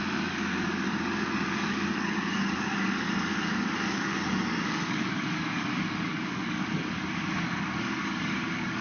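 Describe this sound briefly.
Belarus MTZ-1221.2 tractor's six-cylinder turbo diesel running steadily under load while pulling a three-bottom reversible plough through the soil.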